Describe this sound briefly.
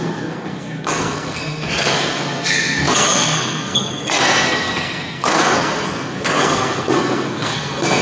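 Badminton rally.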